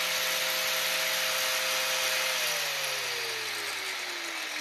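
Bosch GWS 700 mini angle grinder (12,000 rpm) running free with no load, a steady whine; about two and a half seconds in it is switched off and the whine falls steadily as the disc spins down.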